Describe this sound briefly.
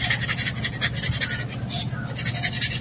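Felt-tip sketch pen scribbling on paper in quick, short back-and-forth strokes, faint.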